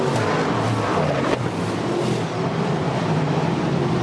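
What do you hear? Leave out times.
A field of sprint cars racing on a dirt oval, their V8 engines running hard without a break. Cars pass close by several times, each pass a brief loud surge over the steady noise of the pack.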